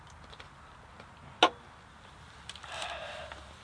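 Light handling sounds at a camp table: a single sharp click about one and a half seconds in, a brief rustle near three seconds, and a small knock near the end as an aluminium drink can is set down on the wooden tabletop.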